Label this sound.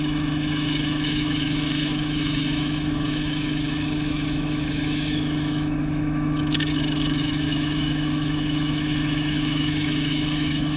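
wood lathe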